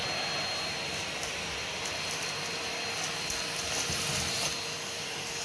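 Vacuum cleaner running steadily as it is pushed over a rug, with a faint high whine over its motor noise.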